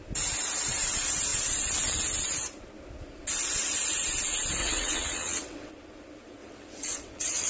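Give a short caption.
Airbrush spraying paint, a high hiss that starts and stops in repeated bursts as the trigger is pressed and released.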